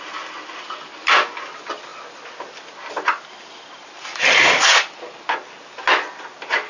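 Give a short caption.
Hand tools clicking and knocking against metal as bolts on a motorcycle's rear fender are worked with a wrench.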